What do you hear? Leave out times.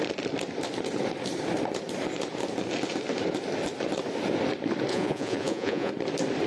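Many fireworks and firecrackers going off at once across a town: a continuous rumble of overlapping distant bangs with sharp cracks throughout.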